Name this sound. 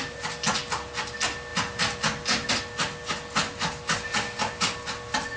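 stirring stick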